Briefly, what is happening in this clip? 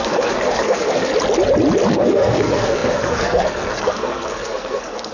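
River water splashing close to the microphone as a small boat moves through it.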